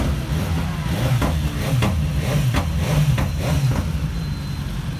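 Several motorcycle engines running, with a quick series of short throttle revs through the middle.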